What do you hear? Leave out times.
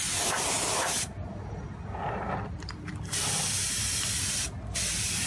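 Compressed-air spray gun spraying hyper-chrome (mirror chrome) paint.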